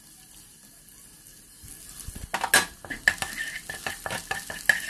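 Chopped garlic sizzling in a little oil in a wok, faint at first. From about halfway through, a wooden spatula stirs it with a series of scrapes and knocks against the pan.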